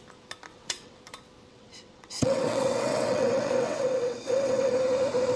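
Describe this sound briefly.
Hand-held propane torch being lit: a few sharp igniter clicks.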